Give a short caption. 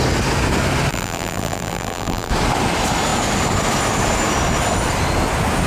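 Road traffic at a busy intersection.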